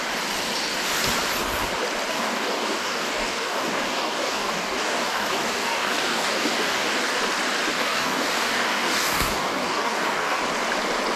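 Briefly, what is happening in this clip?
A small mountain trout creek running over shallow riffles: a steady rush of water.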